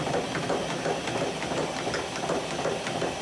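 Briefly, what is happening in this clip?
Tool changer chain magazine of a KIWA KNH-426X horizontal machining center indexing.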